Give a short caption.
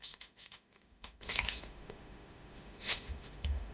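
Foil wrapper of a Pokémon booster pack being torn open.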